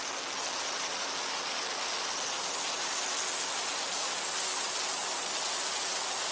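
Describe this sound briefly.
Steady, loud rush of airflow on the FX-79 flying wing's onboard camera microphone, with a faint steady hum from its propeller motor that fades in and out.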